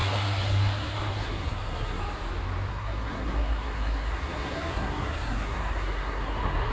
cologne, kalker hauptstraße, traffic under bridge
soundmap nrw: social ambiences/ listen to the people in & outdoor topographic field recordings